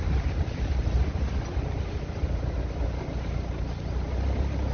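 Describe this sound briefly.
A vehicle driving: a steady low rumble of engine and tyres, with wind noise on the microphone.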